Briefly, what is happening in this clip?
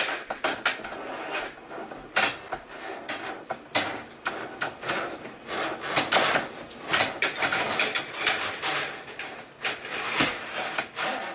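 Close-up handling noises: irregular rubbing, scraping and clicking as hands work the float cord and plastic fittings at the tank lid.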